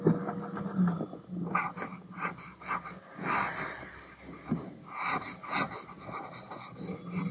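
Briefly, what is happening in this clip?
An eraser rubbed back and forth over pencil lines on paper, in quick, irregular scrubbing strokes that lighten the sketch.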